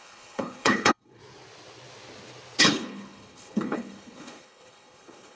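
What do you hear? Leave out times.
Wooden spatula stirring food in a metal cooking pot, knocking against the pot.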